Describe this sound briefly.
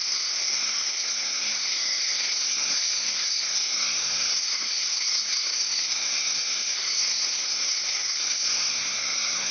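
Handheld rotary engraving tool with a fine bit running at high speed, grinding into a glass tumbler with a steady high-pitched whine. Its tone shifts a few times.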